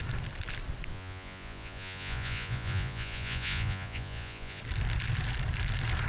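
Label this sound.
wind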